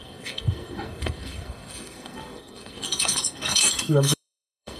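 Light metallic clinks of steel hand tools and small engine parts around a stripped cylinder head, faint at first and busier about three seconds in, with a brief voice near the end.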